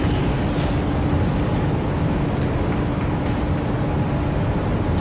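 Go-kart engines running as several karts pass one after another on an indoor track, a loud steady din without letup.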